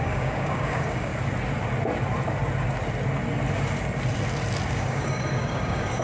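Fried noodles and vegetables stir-frying in a wok: a steady sizzle with a wooden spatula turning and scraping the noodles, and a sharp knock of the spatula on the pan about two seconds in.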